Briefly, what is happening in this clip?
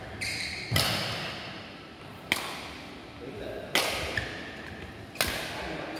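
Badminton rally in a large indoor hall: rackets striking the shuttlecock again and again at irregular intervals, with thuds of footfalls on the court, each hit echoing.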